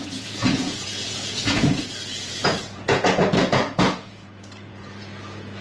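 Kitchen tap running as hands are washed under it, splashing unevenly. About two and a half seconds in comes a quick run of sharp clacks and knocks, and after that the water is no longer heard.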